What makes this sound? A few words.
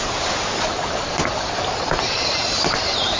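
footsteps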